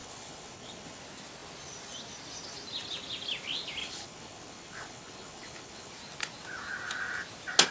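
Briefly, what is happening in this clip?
Birds calling.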